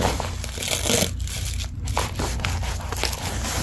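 Plastic-wrapped aluminium foil plate crinkling as it is shaken, in a few irregular rustles, the loudest about a second in.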